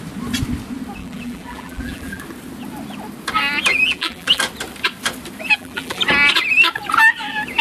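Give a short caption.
A flock of domestic helmeted guineafowl calling: quick, harsh stuttering chatter, with overlapping birds.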